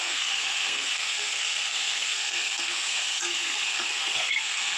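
Chopped onions and capsicum with ginger paste and chilli powder sizzling steadily in hot mustard oil in a metal kadai, being fried down while a metal spatula stirs them. A few short scrapes and clicks of the spatula on the pan, the sharpest about four and a half seconds in.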